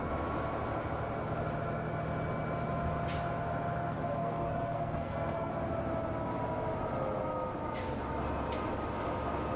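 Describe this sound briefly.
Inside a 2002 Neoplan AN440LF transit bus under way: its Cummins ISL straight-six diesel and Allison B400R automatic transmission running, with a steady low rumble and several faint whining tones that drift slowly up and down in pitch. Frequent sharp rattles and knocks from the body and fittings sound over it.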